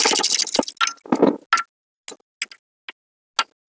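Ratchet wrench clicking as bolts are turned out on a Briggs & Stratton overhead-valve engine: a quick run of clicks in the first second, then single clicks about every half second.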